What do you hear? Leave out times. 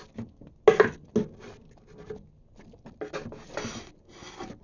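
Irregular short scrapes and knocks from a square pan of chicken cooking in its own juices on the stove.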